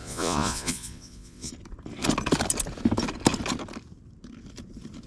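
Clicks, knocks and scrapes of a freshly landed tarakihi and its fishing tackle being handled on the floor of an inflatable boat.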